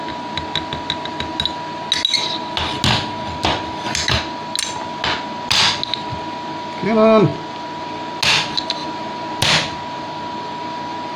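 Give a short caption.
Graphite ingot mould with a stuck Rose's metal bar being knocked against a tile to free the ingot: an irregular run of sharp knocks.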